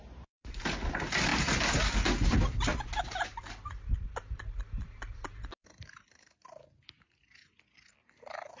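A loud stretch of noise with knocks in the first half. After a near-quiet spell, a cat makes a run of short meows near the end.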